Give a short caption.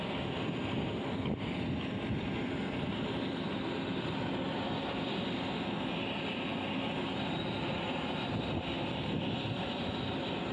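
Handheld butane canister torch burning with a steady hiss as its flame heats a bitumen waterproofing membrane.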